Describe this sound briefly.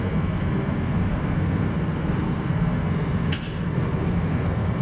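Metal wok spatula scraping and clinking against a steel wok as stir-fried beef is scooped out onto a plate, about ten sharp clinks spread through. Underneath is a loud, steady low roar.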